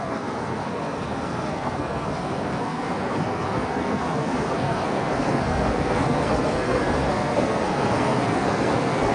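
Rushing water at a river weir, a steady wash of white noise growing louder throughout as the kayak closes on the weir's canoe pass.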